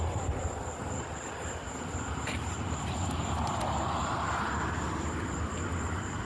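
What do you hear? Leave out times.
Distant vehicle noise that swells and fades several times, with a low rumble late on, over a steady high-pitched insect trill.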